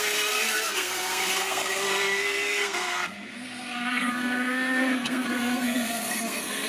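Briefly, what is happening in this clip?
125cc two-stroke KZ shifter kart engine at high revs, its high-pitched note climbing and dropping back again and again as it runs through the gears.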